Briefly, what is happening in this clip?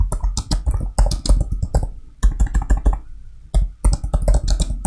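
Typing on a laptop keyboard.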